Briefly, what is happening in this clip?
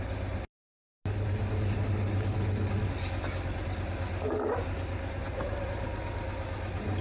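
Steady low engine-like hum of a motor running throughout.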